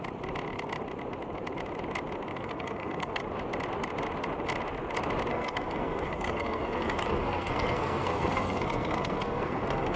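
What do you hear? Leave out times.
Steady rushing noise of wind and road on a camera mounted to a moving mountain bike.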